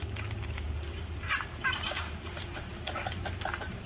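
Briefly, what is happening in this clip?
A group of hamsters in a cage rustling and scrabbling in bedding and seed mix, with scattered small clicks and scratches.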